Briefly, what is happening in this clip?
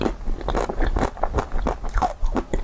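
Chocolate-coated ice cream bars being bitten and chewed, the chocolate shell crunching and crackling in dense, irregular clicks throughout.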